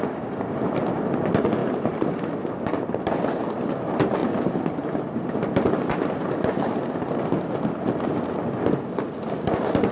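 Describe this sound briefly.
Many fireworks going off at once across a city, a dense, unbroken barrage of overlapping bangs and crackles with no pause.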